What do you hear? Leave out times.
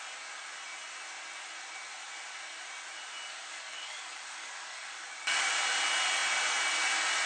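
Revlon One-Step hair dryer and volumizer hot-air brush blowing through hair: a steady rush of air over a faint motor hum.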